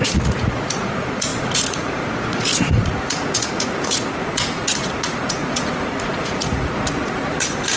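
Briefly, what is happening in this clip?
Ratchet wrench clicking in short irregular runs as engine-cover screws are loosened.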